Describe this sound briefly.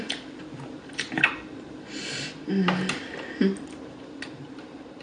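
Close-miked eating sounds: soft chewing and squishing.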